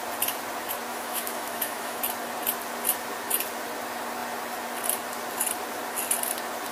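Scissors trimming craft material: a run of short, faint snips, then a pause of about a second and a half, then a few more.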